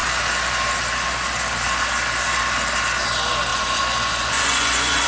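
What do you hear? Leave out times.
Weigh Right G-50-HC direct-fill weighing scale filling roasted peanuts: its vibratory feeder pans hum steadily with several fixed tones as the peanuts trickle through.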